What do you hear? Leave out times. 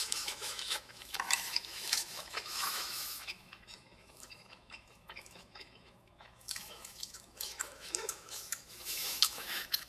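Close-miked chewing and mouth sounds of someone eating soft steamed egg custard and rice, coming in two irregular stretches. A few sharp clicks.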